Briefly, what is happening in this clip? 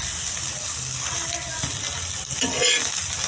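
Egg frying in oil on a flat iron griddle, sizzling steadily, with a steel spoon now and then scraping and pressing on the pan.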